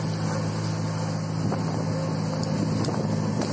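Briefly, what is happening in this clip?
Articulating boom lift's engine running steadily as the lift creeps across timber planks, a constant low hum with a few faint clicks over it.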